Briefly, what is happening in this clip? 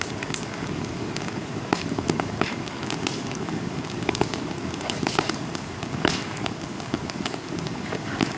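Campfire crackling, with sharp pops at irregular intervals over a faint hiss.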